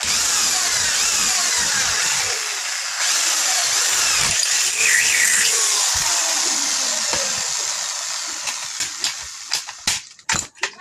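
Orange corded electric drill boring into a small metal bracket on aluminium tubing, running steadily for about eight seconds before tapering off. A few sharp clicks follow near the end.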